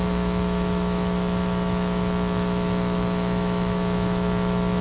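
Steady electrical mains hum, several pitches stacked together, over a faint hiss.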